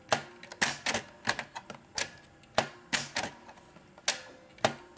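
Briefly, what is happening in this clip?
Typing on a 1941 Smith-Corona manual typewriter.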